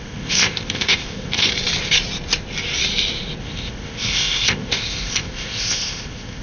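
Pages of a small paper instruction booklet being turned by hand: three spells of soft paper rustling with a few sharp flicks, about a half, one and a half and four and a half seconds in.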